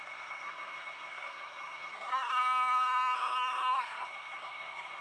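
Roco H0-scale ČD 'Taucherbrille' model diesel locomotive running with a steady engine drone. About two seconds in, it gives one horn blast lasting nearly two seconds.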